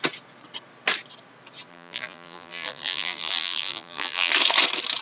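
Sharp clicks of cards being handled, then a 2014-15 Upper Deck Masterpieces hockey card pack being torn open, its wrapper crackling densely for about two seconds.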